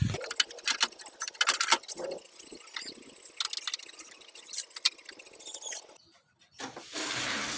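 Clicks, light knocks and clatter of a CRT TV's circuit board being handled and fitted back into the set. After a short break near the end, a steady hiss sets in.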